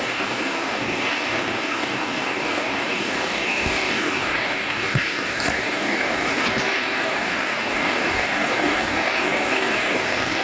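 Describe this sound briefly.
Gearation toy gear set running: its small battery motor and meshing plastic gears whir steadily.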